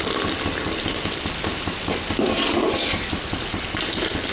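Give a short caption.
Hot liquid sizzling and crackling in an aluminium pot on a gas burner while a metal ladle stirs and scoops it.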